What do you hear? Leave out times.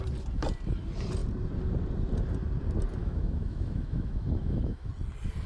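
BMX bike rolling over a concrete skatepark, its tyres rumbling on the rough surface, with wind buffeting the body-mounted GoPro's microphone.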